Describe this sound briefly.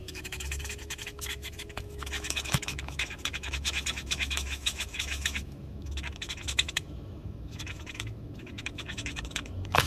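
Scratching and scraping, in long stretches of fine rapid ticks, with a few sharp knocks scattered through it.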